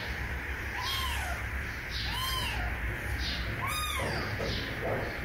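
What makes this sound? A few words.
kitten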